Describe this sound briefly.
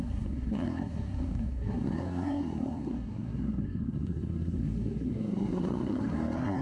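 Harley-Davidson Pan America's 1250 V-twin through a Toce slip-on exhaust, with the muffler baffle box removed, running loud as the bike rides past, revving up and down.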